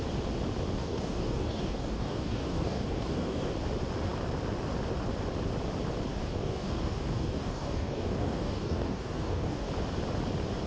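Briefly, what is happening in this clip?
Steady, loud rushing noise of a small aircraft in flight, with airflow over the microphone mixed with the drone of engine and propeller. It runs unbroken, with no change in level or pitch.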